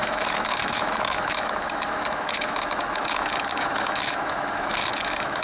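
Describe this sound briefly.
Motor vehicle driving along a road: steady engine and road noise.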